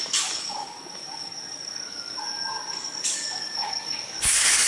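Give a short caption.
Field ambience with a steady high-pitched insect drone, like crickets or cicadas, and a few faint short chirps.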